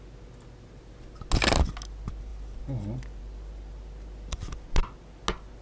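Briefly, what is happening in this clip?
Sven MK-390 microphone picking up its own cable and body being wiggled and knocked: loud crackles and sharp pops over a low rumble.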